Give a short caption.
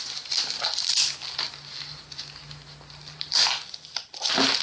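Plastic parcel wrap and packing tape being torn and peeled off a cardboard box by hand, the plastic crinkling in irregular bursts with a few sharp clicks.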